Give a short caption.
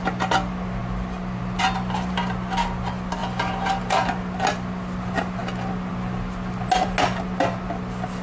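The sheet-metal case of a computer power supply being closed up and handled, its bundled wires moved about: scattered clicks and knocks of metal.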